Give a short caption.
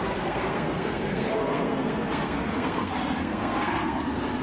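Steady drone of an aircraft engine overhead, slowly fading.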